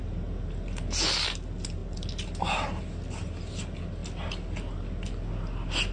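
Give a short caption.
Wet mouth sounds of a person eating soft marinated mini octopus.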